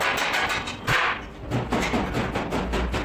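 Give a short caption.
Metalworking workshop noise: an electric plate-rolling machine bending a steel sheet, run in short starts and stops, with the crackle of arc welding and clanks of sheet steel. The sound changes abruptly several times as the footage is cut together.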